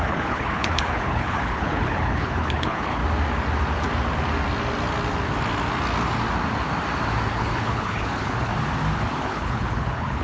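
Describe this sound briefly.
Steady road traffic noise, an even hiss of passing cars.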